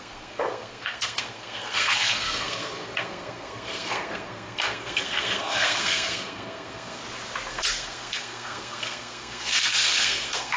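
Trays of noodles being slid along the runners of a metal drying rack: several scraping slides, each about a second long, and a scatter of sharp knocks as the trays go in.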